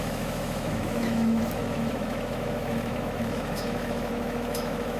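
Mini excavator's Yanmar diesel engine running steadily while its trenching bucket digs around a small tree's roots, with a few light clicks.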